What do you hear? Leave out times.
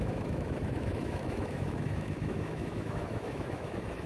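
Motorcycle engine running as the bike rides through city traffic, with wind rushing over the microphone.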